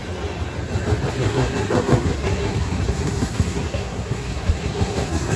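Covered hopper cars of a freight train rolling past: a steady rumble of steel wheels on rail with frequent clicks and clanks.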